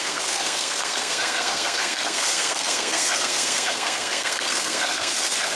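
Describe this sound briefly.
Outdoor ambience.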